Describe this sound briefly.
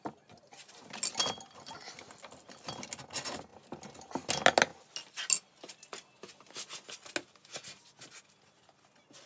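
Scattered metallic clinks, taps and tool-handling knocks on an ATV's swingarm pivot bolt as it is worked loose.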